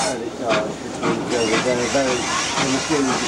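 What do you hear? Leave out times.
Steam train pulling out, heard from a carriage: steady running noise and hissing steam.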